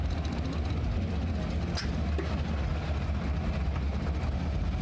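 A large vehicle engine idling with a steady deep rumble. A single sharp click comes about two seconds in.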